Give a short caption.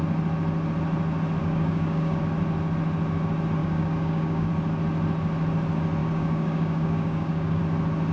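Heavy diesel tractor engine of a Case IH Quad Track 485 running steadily under load, heard from inside its cab, a constant low drone with a strong steady hum.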